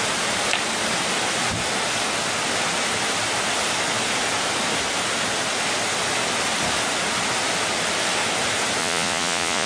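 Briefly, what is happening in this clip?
Whitewater rapids rushing steadily.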